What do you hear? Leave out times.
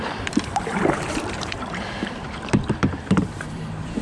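Double-bladed kayak paddle dipping into the water stroke after stroke, with repeated splashes and drips from the blades.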